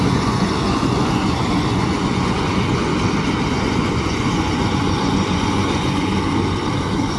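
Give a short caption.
Yanmar AW70V crawler combine harvester running steadily as it cuts and threshes rice, with a constant low engine hum under the machinery noise.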